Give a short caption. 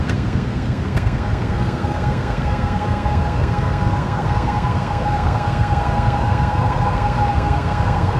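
Steady machine-room noise of HVAC fans running on variable frequency drives, with a whine held on one pitch throughout.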